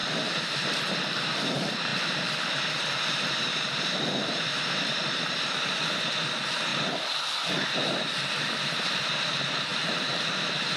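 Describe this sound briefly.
Steady rush of wind and water spray on an action camera skimming fast across choppy water with a kiteboard.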